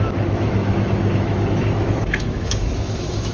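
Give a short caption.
Steady low hum of commercial kitchen machinery.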